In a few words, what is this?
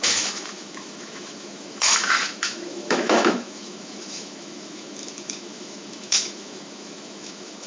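toy gun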